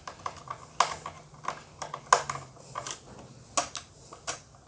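Irregular light clicks and taps of hands handling insulated wires and fittings while connecting a blue phase wire to a rewirable fuse carrier.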